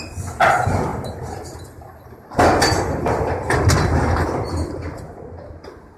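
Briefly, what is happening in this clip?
An excavator's hydraulic demolition grapple crushing and tearing metal building structure and tanks.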